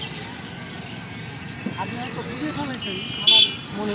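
Cycle-rickshaw handlebar bell rung once, short and loud, about three and a half seconds in, over steady road noise.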